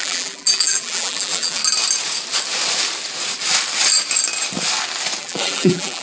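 White packing paper crinkling and rustling in a small child's hands, with a few short metallic clinks, about one and a half, two and a half and nearly four seconds in.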